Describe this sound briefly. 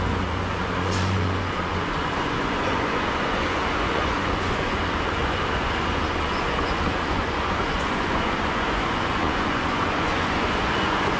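Escalator running under a steady wash of road-traffic and station noise, with a continuous low hum.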